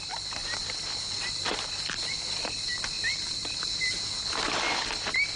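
Steady high insect chorus of tropical forest, with scattered sharp snaps, a few short high chirps, and a brief rustle about five seconds in.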